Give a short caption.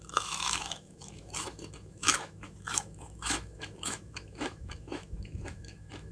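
A person biting into and chewing crispy breaded Popeyes chicken nuggets. The sound is a run of sharp crackling crunches from the fried crust.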